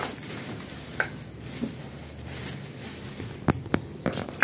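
Green pea pods being shelled by hand: scattered small snaps and clicks as pods are split and peas drop into a steel bowl, with light rustling between them.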